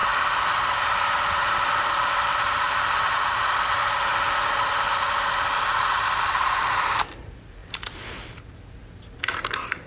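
Bolex P-1 8mm clockwork movie camera running empty, its spring-driven mechanism giving a steady whir that cuts off suddenly with a click about three-quarters of the way in. A few sharp clicks follow near the end as a spool is handled in the open film chamber.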